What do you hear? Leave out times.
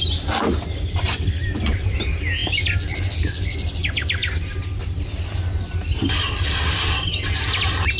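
Small birds chirping.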